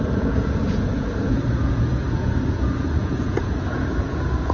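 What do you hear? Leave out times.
A few sharp pops of a tennis ball being struck and bouncing during doubles play.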